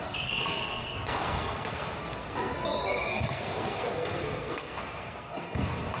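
Badminton rally in a large hall: sharp racket strikes on the shuttlecock, sneakers squeaking on the wooden court floor, and the thuds of players' footwork.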